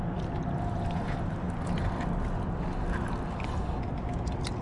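Fishing reel being cranked to wind in a small hooked striped bass, over a steady low rush of wind on the microphone.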